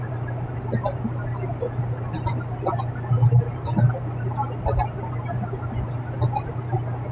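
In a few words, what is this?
computer mouse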